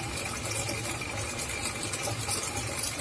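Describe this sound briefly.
Running planted aquarium: steady water noise with a low hum underneath.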